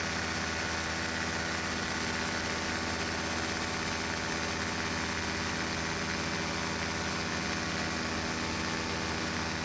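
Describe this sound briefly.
Small aircraft engine running steadily in flight, heard from on board as a loud, even drone of many low tones.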